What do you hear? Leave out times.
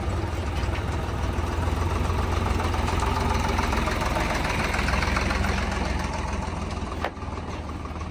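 Heavy diesel engines running steadily at low revs.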